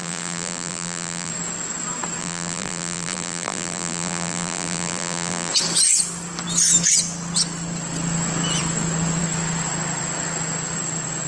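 Baby long-tailed macaque giving a quick run of four or five short, shrill squeals, about five and a half to seven and a half seconds in.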